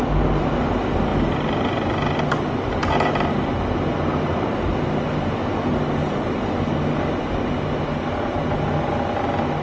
Sound effects > Objects / House appliances
Steady, low hum and airflow from a working air conditioner unit. This is a demo from the full "Apartment Foley Sound Pack Vol. 1", which contains 60 core sounds and over 300 variations. Perfect for any project genre.
airconditioner, ambience, background, roomtone